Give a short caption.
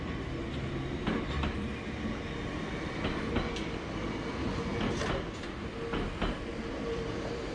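Enoden electric train running with wheel-on-rail knocks.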